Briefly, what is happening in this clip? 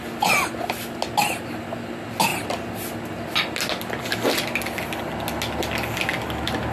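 A boy coughing and spluttering after choking on water gulped from a plastic bottle.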